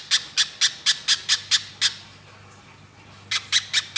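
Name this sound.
spiderhunter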